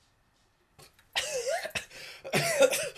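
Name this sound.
cough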